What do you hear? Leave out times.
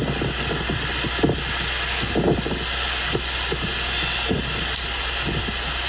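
Steady low outdoor city hum.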